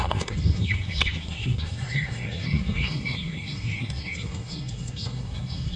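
Birds chirping over and over in quick, high, falling notes, about two or three a second, over a loud, uneven low rumble.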